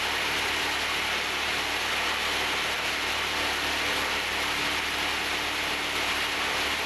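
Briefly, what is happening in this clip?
Small stationary engine driving a drilling rig, running steadily at a constant speed.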